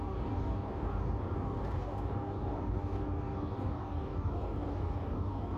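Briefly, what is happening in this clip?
Semi truck's engine and road noise heard inside the cab while cruising, a steady drone with an engine hum.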